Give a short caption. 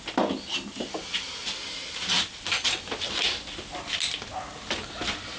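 Irregular small knocks, taps and clicks of tools and carved wooden pieces being handled on a workbench.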